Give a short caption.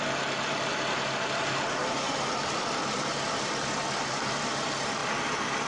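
Heavy armoured vehicle's diesel engine running steadily, heard from inside the hull as a loud, even engine noise with hiss.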